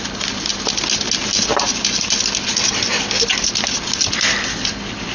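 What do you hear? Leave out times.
A cat licking at the mouth of a plastic water bottle: quick wet tongue clicks in runs, with short pauses between them.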